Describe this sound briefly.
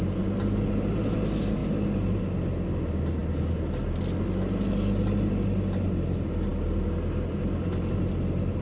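Four-wheel drive's engine running steadily under load as it climbs a steep, rocky dirt track, heard from inside the cab, with scattered clicks and knocks over the drone.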